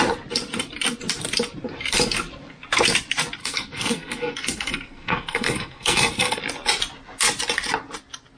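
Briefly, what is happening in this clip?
Orange 3D-printed plastic parts clicking and clattering as they are handled, pulled apart and set down on the table, in irregular sharp clicks.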